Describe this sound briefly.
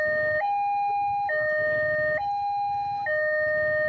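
Railroad crossing warning alarm sounding from the signal's loudspeaker.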